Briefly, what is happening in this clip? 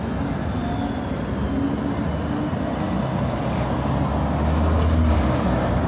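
City street traffic: a steady hum of passing vehicles.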